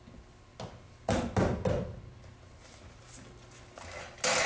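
Three sharp knocks on wood, like a knock at a door, about a third of a second apart, with a fainter tap just before. Near the end, a short scrape as a chair is moved across the stage floor.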